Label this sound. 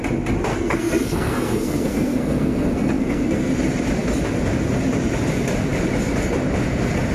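freight train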